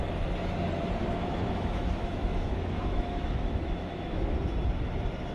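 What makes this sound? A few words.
port machinery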